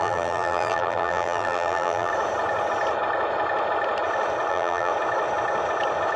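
Steady electric whine and hum of a radio-controlled toy excavator's small motors as it works its arm and bucket, holding an even pitch throughout.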